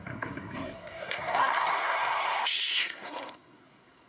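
Spectator crowd cheering and whooping for a vault, swelling about a second in and cutting off abruptly about three and a half seconds in.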